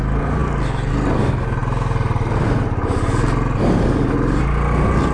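Royal Enfield Bullet's single-cylinder engine running under throttle over rough stony ground, its revs rising and falling.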